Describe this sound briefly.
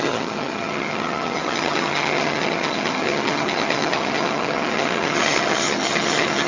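Cat 352F hydraulic excavator with its Cat C15 diesel running as it travels and slews, its steel track chains clanking and squeaking over the ground with a steady whine.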